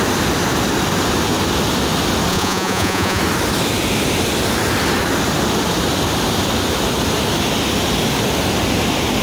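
A swollen river rushing over a weir: steady, loud churning white water with no let-up.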